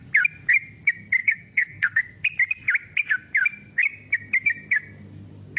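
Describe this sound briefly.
Yellow-vented bulbul (trucukan) singing in long, rapid runs of quick whistled chattering notes.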